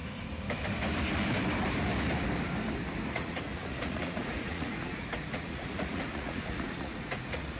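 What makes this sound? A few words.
train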